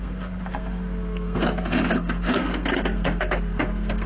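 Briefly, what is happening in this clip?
Mini excavator's engine running steadily while its backhoe bucket digs a test pit in soil.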